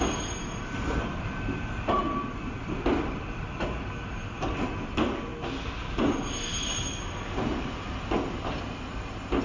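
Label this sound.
train wheels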